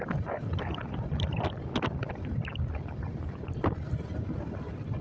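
Wind buffeting the microphone of a moving Yamaha motorcycle, over a steady low rumble of engine and road noise, with irregular crackling pops from the wind throughout.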